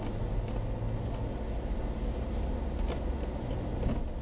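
Car driving on wet streets, heard from inside the cabin: a steady low rumble of engine and road noise, with a brief heavy thump near the end.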